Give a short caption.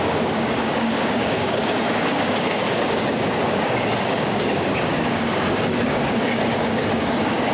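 Double-stack intermodal freight cars rolling past at close range: steel wheels running over the rail joints in a loud, steady stream of track noise.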